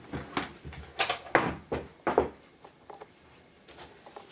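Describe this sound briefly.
Hard plastic carrying case being handled and opened: a quick series of sharp clicks and knocks from the plastic shell and lid.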